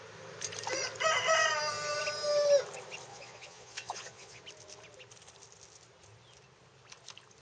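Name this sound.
rooster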